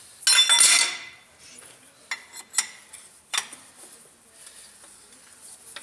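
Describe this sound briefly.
Scattered metallic clicks and clinks of a wrench working the nut of a screw-type cylinder-liner puller as a liner is drawn out of an Isuzu diesel engine block.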